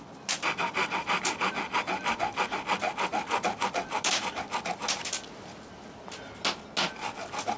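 Swiss Army knife saw blade sawing through a thin wooden stick in quick, even strokes, about five a second, stopping after about five seconds; two sharp clicks follow near the end.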